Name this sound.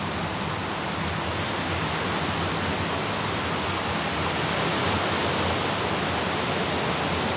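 surf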